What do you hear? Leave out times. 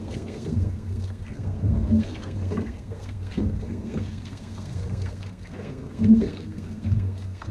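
Single-blade paddle strokes driving a narrow racing canoe.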